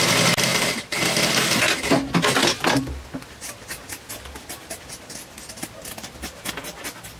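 Industrial lockstitch sewing machine running in a short stitching burst, pausing briefly and running again, followed by a few sharp clacks. After that come quieter, quick snips of scissors trimming the fabric edges, several a second.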